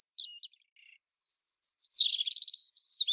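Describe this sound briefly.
European robin singing.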